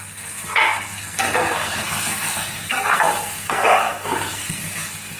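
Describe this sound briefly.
Marinated chicken livers sizzling in masala in a non-stick kadai.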